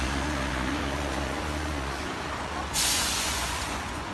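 City bus engine rumbling as it pulls away from the stop, fading over the first two seconds, then a sudden sharp hiss of air about three seconds in that lasts about a second.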